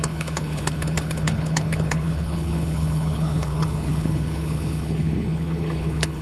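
Isuzu 10PE1 diesel engine idling steadily, with scattered sharp clicks over the top.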